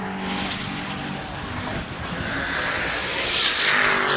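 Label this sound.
race car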